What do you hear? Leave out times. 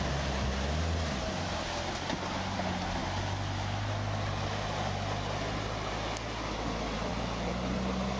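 A 4x4 pickup truck's engine working under load, its pitch rising and falling as the driver revs through deep mud, with the tyres churning and splashing through mud and puddles.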